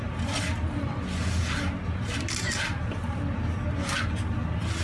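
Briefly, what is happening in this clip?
Bare hands rubbing and squeezing a dry desiccated-coconut sambol mixture in a terracotta bowl.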